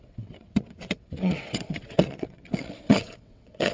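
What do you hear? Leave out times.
Plastic tackle box being opened and rummaged through: hard plastic clacks, and metal lures and hooks clinking in the trays. It comes as irregular sharp clicks.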